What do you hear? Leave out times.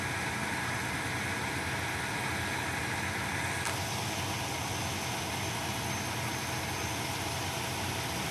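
Heavy tow truck's diesel engine idling steadily.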